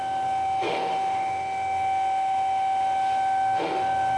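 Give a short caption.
A loud, steady, high-pitched machine whine that does not change in pitch.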